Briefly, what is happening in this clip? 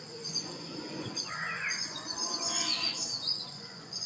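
Brahminy myna (brahminy starling) singing: a long, varied run of short whistles, chirps and falling notes, over a steady high-pitched drone.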